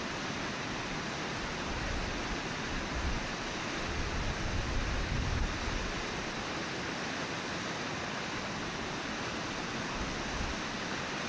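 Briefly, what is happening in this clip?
Steady rush of the Brooks River's flowing water.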